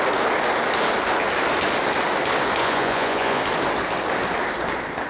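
Audience applauding, steady at first and then dying away over the last couple of seconds.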